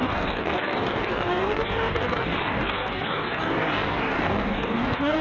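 Electric motors and propellers of an FPV drone whining under heavy hiss, heard through its onboard microphone. The pitch drops early, rises, dips again and climbs near the end as the throttle changes.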